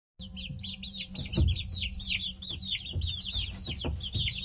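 Baby chicks peeping: a fast run of short, high, downward-falling cheeps, about five a second, starting just under half a second in, with a few soft knocks among them.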